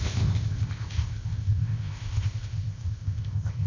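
A low rumble that settles into a steadier low drone about halfway through.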